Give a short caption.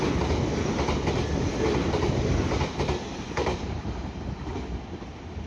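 Kuroshio limited express train passing through the station without stopping: its running noise builds.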